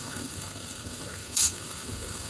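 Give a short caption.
Two sharp clinks of kitchen utensils against cookware over a faint steady hiss.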